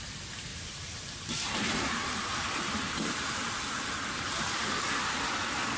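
Hot oil and ghee with garlic-ginger and green chilli paste frying in a large metal pot; about a second in, raw chicken pieces tipped in from a bowl set it sizzling louder, with a few knocks of pieces and ladle against the pot.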